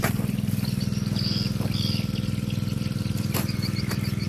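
An engine running steadily with a low, even hum. In the second half, quick high chirps repeat several times a second, and there are a couple of short clicks.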